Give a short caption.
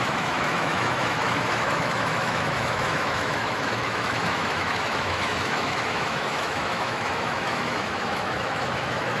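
Model train running on its track through a Christmas tree display.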